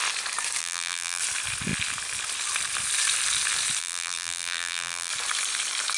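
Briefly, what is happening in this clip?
Prawns sizzling as they fry in hot oil in a small pan over a wood fire, with a metal spoon stirring and now and then clinking sharply against the pan.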